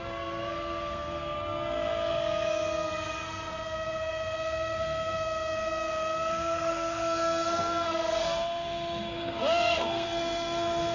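RC hovercraft motors and fans whining steadily, with a constant lower tone under a higher one that creeps up slowly. In the second half the throttle is blipped three times, and each blip sends the pitch quickly up and back down, louder.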